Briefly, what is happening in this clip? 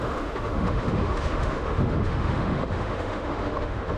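Electric motorbike being ridden.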